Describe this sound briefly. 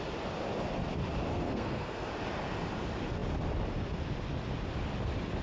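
Ocean surf washing in over shoreline rocks, a continuous rushing wash, with wind buffeting the microphone.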